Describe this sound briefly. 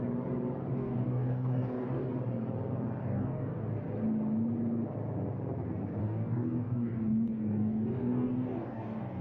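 Heavy truck's diesel engine labouring under load while driving through deep mud. Its pitch rises and falls with the throttle.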